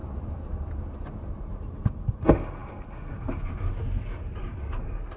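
Steady low rumble of a car on the road, then a sharp, loud crash impact about two and a half seconds in, followed by a few scattered knocks and clatter.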